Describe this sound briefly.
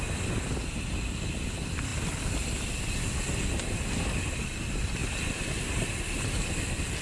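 Steady wind rush buffeting the microphone of a handlebar-mounted camera on a mountain bike riding a dirt singletrack, along with the rumble of the bike rolling over the trail.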